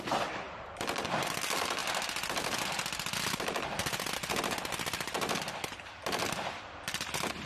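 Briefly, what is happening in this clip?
Rifle fire on a firing range. First a few spaced single shots.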